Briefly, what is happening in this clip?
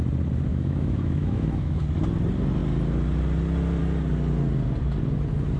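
Polaris RZR side-by-side's engine running under way, its note rising and falling several times as the throttle goes on and off.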